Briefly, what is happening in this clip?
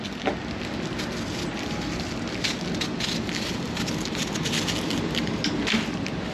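Wood fire crackling under a cooking pot, with scattered sharp pops over a steady hiss.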